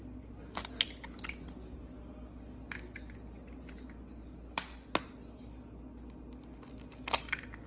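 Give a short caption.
A few sharp clicks and taps as two eggs are added to a glass bowl.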